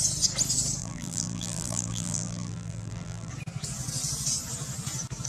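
Baby macaque squealing and shrieking in short, shrill high-pitched cries, most of them in the first half, over a low steady hum.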